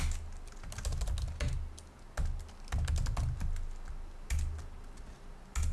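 Typing on a computer keyboard: irregular keystrokes in short runs with small pauses, over a faint low hum.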